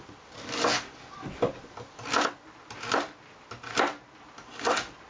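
A ceramic knife cutting through raw carrot onto a wooden cutting board, about seven strokes at an even pace of roughly one a second, each a sharp knock of the blade on the board.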